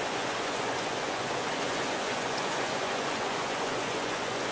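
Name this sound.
river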